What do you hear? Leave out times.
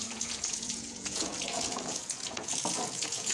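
Water spraying from a small garden hose onto potted plants: a steady hiss with many small splashes.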